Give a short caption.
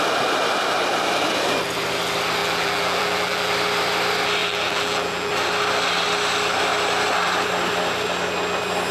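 Sharp Twin Energy vacuum cleaner running with a loud, steady whir, its tone shifting several times.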